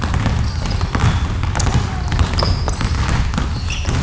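Several basketballs being dribbled on a wooden gym floor, an irregular run of overlapping bounces.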